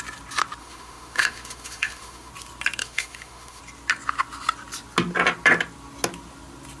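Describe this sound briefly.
Small plastic cosmetic containers being handled, clicked open and shut, with scraping and tapping as their contents are dug out: scattered sharp clicks.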